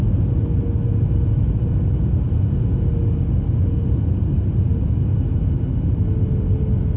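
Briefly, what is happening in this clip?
Cabin noise inside a Boeing 737 MAX 8 on final approach: a steady rush of air and engine hum with a faint held tone.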